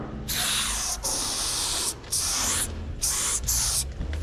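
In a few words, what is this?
spray paint can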